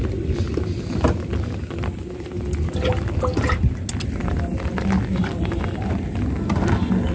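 Light scattered clicks and crinkles of plastic drink bottles being handled and set into a plastic basket, over a faint outdoor background.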